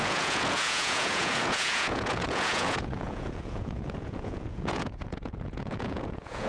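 Freefall wind rushing hard over the camera microphone, then dropping off sharply about three seconds in as the main parachute opens and the fall slows; lighter, gusty wind buffeting follows under the canopy.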